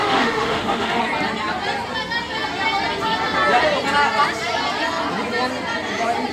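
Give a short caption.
Many people chattering at once, overlapping voices with no single speaker standing out, at a steady level throughout.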